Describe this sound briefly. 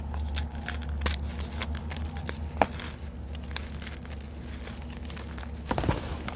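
Gloved hands crushing and crumbling dry red clay dirt in a plastic tub: a steady gritty crunching with many sharp cracks as lumps break, and dirt showering back onto the pile. A steady low hum runs underneath.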